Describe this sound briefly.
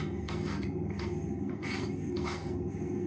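Plastic spoon scraping and scooping mashed food in a plastic bowl: a string of short scrapes over a steady low hum.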